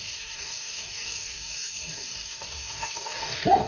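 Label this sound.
dog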